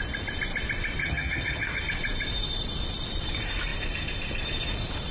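Night insects in the forest calling steadily with a high, thin whine. For the first two seconds or so a chirping call repeats about five times a second over them, and a faint click comes near two seconds in.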